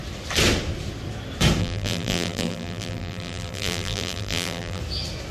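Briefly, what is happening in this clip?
A sawdust-filled Sumbac heavy bag being struck with boxing gloves: about half a dozen dull thuds at uneven intervals.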